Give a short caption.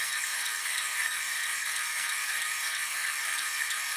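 Delta 3D printer printing a part: a steady, high-pitched whir from its motors as the print head moves over the piece.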